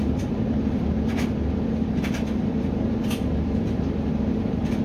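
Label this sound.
washer-dryer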